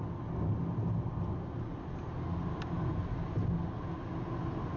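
Steady road and engine rumble inside a car's cabin while driving at highway speed, with a faint click about three seconds in.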